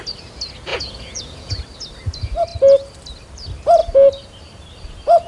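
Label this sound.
cuckoo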